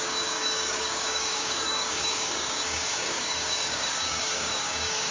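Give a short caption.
Gtech cordless handheld vacuum cleaner running steadily with a high motor whine while being worked over the stairs.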